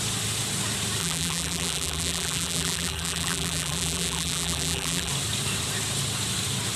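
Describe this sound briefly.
Small garden waterfall spilling over rocks into a koi pond: a steady, even splashing of water, with a low steady hum underneath.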